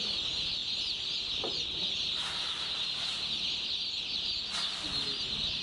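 A dense, steady chorus of high peeping from a brooder ring crowded with young broiler chicks. A few brief rustles rise out of it now and then.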